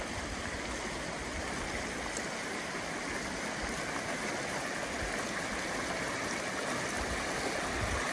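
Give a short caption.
Shallow mountain creek flowing fast over rocks: a steady rush of water that grows slightly louder as it goes on.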